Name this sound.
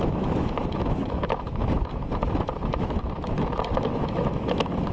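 wind noise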